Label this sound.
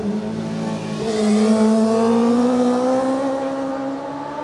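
motorcycle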